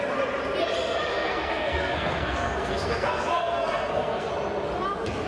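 Futsal ball being kicked and bouncing on a hard indoor court, with voices calling out, all echoing in a large sports hall.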